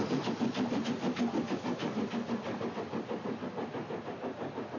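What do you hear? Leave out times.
Narrow-gauge steam locomotive passing with a train. Its exhaust chuffs in a quick, steady rhythm over a hiss of steam.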